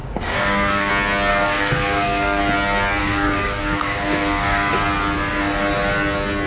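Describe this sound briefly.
Steady electric buzz from a small motor.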